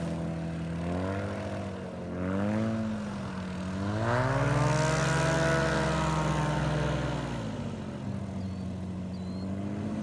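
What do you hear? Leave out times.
Airboat's 200 hp TKE Ecotech engine, turning a 74-inch Sensenich NGQ propeller through a 2.3 Ballistic reduction drive, revving up and down repeatedly.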